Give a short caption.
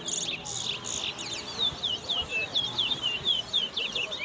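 Caged towa-towa seed finches singing a fast, unbroken run of high, quickly repeated whistled notes.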